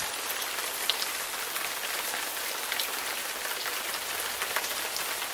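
Steady rain falling, an even hiss with scattered single drops ticking close by.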